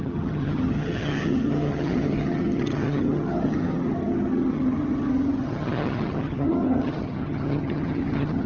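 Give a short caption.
Motocross bike engine recorded onboard during a race-track lap, its pitch rising and falling again and again as the throttle is opened and shut.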